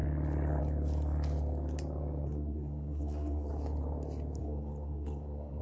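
Airplane flying overhead: a steady low drone with a hum of several tones, easing off slowly.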